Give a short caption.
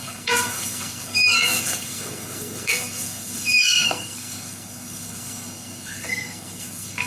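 Wooden spatula stirring bottle gourd chunks through wet masala in a metal karahi.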